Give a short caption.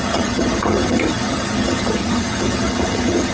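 Wooden spatula stirring rice in a pressure cooker pot.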